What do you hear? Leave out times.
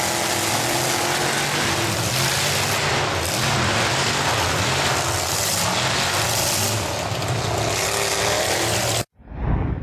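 Engine of a Ford Explorer mud truck revving hard as it churns through a deep mud pit, its pitch rising and falling.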